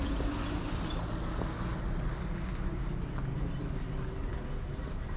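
Traffic noise: a vehicle engine humming over a steady rumble of road noise.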